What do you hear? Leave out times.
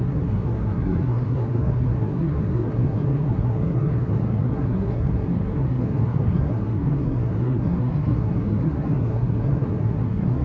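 Steady cabin drone of an Embraer E190 airliner in flight, its two CF34 turbofans and the airflow heard from inside the passenger cabin, with a faint steady whine above the low rumble.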